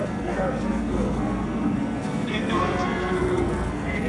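People talking among themselves around the camera, several overlapping voices, over a steady low engine drone.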